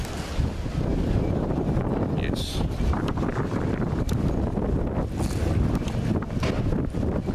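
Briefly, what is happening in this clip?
Wind buffeting a handheld camera's microphone: a steady low rumble, with a few faint brief clicks and higher sounds behind it.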